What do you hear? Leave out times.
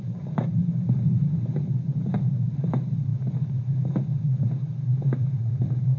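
Lo-fi dark ambient outro: a steady low rumbling drone with scattered clicks and knocks that thin out.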